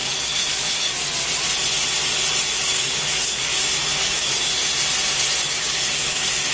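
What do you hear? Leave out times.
Power sanding: a cordless drill spins a sanding disc against a wooden spindle turning on a lathe, giving a loud, even scratchy hiss with a thin motor whine that shifts pitch now and then.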